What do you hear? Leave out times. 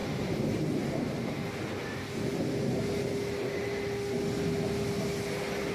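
A 4000-tonne Kramatorsk K8546 hot forging press running with a steady mechanical hum and a constant tone over a rumble of shop noise. No forging blows are heard.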